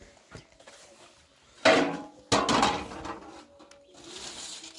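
Metal pots and dishes clattering as they are handled and set down: two loud bursts about half a second apart, a couple of seconds in, then dying away.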